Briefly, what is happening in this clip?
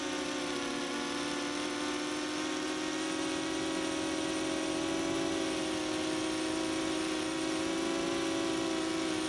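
DJI Phantom 2 quadcopter's brushless motors and propellers, heard through the onboard camera's microphone: a loud, steady buzzing hum.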